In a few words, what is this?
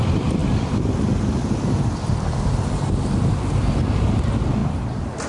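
wind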